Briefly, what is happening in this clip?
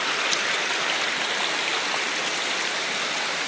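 Small mountain creek flowing over rocks and fallen logs, splashing down little cascades in a steady rushing wash.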